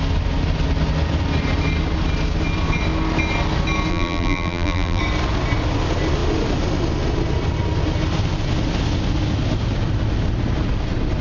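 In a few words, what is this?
freight train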